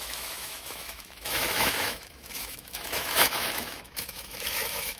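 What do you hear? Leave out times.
Plastic packaging crinkling and rustling as it is handled, in irregular bursts.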